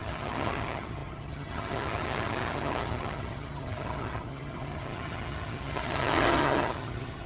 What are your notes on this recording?
sound of the waves, At the beach, Zoom H2n MS+XY +Sptial Audio